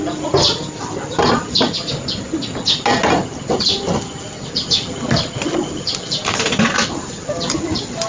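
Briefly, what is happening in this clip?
Kitchen handling noises: irregular clicks, taps and rustles as a bottle of cooking oil and a ceramic frying pan on a gas stove are handled, with a faint steady high tone underneath.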